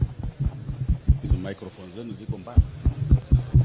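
Handling noise of a microphone being adjusted on its stand: irregular soft low thumps, with faint voices in the background.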